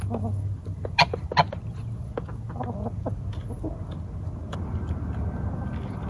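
Hens clucking softly in short, scattered calls, with two sharp, louder sounds close together about a second in.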